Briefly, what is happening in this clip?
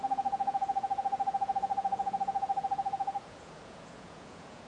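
Eastern screech owl giving its monotonic trill.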